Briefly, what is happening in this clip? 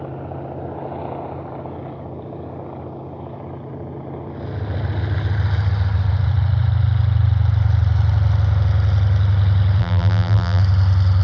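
PZL M-18 Dromader crop duster's nine-cylinder radial engine at takeoff power as the plane climbs away, slowly fading.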